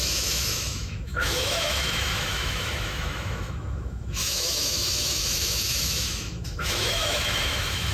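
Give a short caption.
A pregnant woman's slow, deep core-breathing (TA breaths), in through the nose and out through the mouth with the core squeezed. About three full breath cycles.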